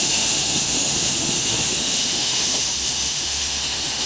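Tipper truck's diesel engine running steadily while crushed stone (granular sub-base) slides out of its raised body in a continuous rushing pour.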